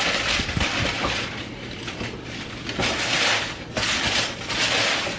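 Tissue paper crinkling and rustling as a pair of sneakers is pulled out of a cardboard shoebox, in several irregular bursts, loudest about three seconds in.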